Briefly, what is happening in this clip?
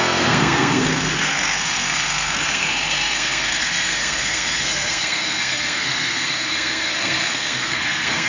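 Automatic concrete block-making plant running: a steady clatter and whir of machinery.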